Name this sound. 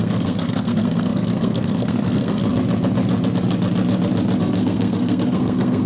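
race car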